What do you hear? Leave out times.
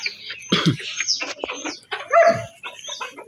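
White Russian pink-nose puppies yipping: about a dozen short, high-pitched yips, some in quick pairs and runs, with quiet gaps between.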